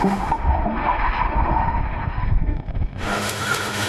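Muffled, underwater churning and bubbling of swimming-pool water as a fully clothed man sinks after plunging in. About three seconds in the muffling lifts and the water sounds come through clearly as he surfaces.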